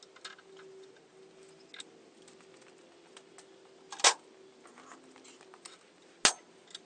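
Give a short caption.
Irregular sharp metallic clinks and knocks of brake parts, bolts and hand tools being picked up and set down on a steel workbench, a dozen or so.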